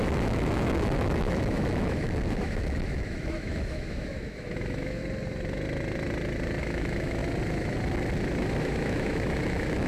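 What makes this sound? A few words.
kart engine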